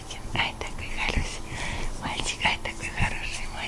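A giant schnauzer puppy at play makes short, irregular breathy huffs and snuffles while mouthing a plush toy, with soft rustling on a blanket.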